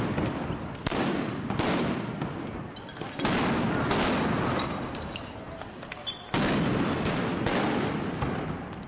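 A series of about seven loud explosive bangs at irregular intervals, each trailing off in a long echo, from blasts in a street clash between protesters and riot police. It grows quieter near the end.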